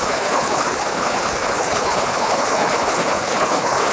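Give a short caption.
Shallow stream running over stones and gravel, a steady even rushing of water.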